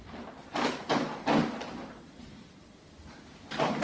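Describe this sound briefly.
Several knocks and a clatter from plastic crates full of toy building bricks being handled and carried up a wooden staircase.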